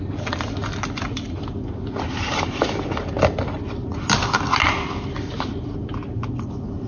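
Thin plastic packaging crinkling and rustling as a clear plastic lid and wrap are pulled off a paper takeaway bowl, with two sharp snaps a little past the middle.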